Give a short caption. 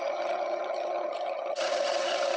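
Woodturning lathe running steadily with a humming motor.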